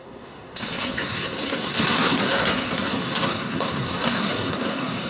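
Hot blanching water and blanched spinach poured from a steel pot into a perforated stainless steel colander in the sink, splashing and draining. It starts about half a second in, with a sharp knock about one and a half seconds in and a few smaller clicks.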